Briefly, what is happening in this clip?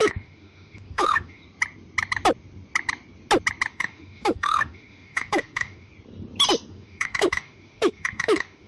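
Watercock and common moorhen calling together, as played on a bird-lure recording.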